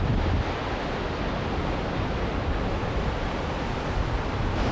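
Ocean surf washing onto a rocky shore as a steady rushing hiss, with wind buffeting the microphone in low gusts, strongest in the first half second.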